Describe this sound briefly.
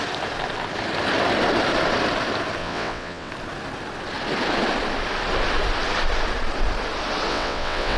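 Sea waves breaking and washing onto the shore.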